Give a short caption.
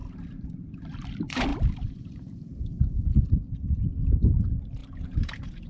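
Water lapping and sloshing around a small wooden outrigger boat, with low wind rumble on the microphone and occasional splashes.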